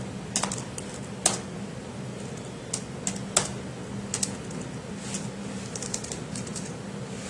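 Computer keyboard being typed on: irregular single key presses and short runs of taps, the sharpest about a second and a half and three and a half seconds in, over a low steady hum.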